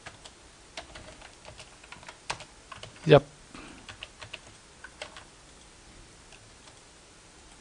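Light, irregular keystrokes on a computer keyboard, a few clicks a second, thinning out in the last couple of seconds.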